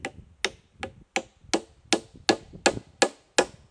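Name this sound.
hand saw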